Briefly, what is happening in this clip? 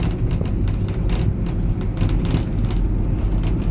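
Steady low ride noise inside a moving Ngong Ping 360 gondola cabin, with scattered light clicks and taps throughout.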